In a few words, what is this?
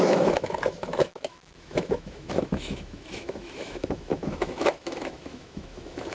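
handling noise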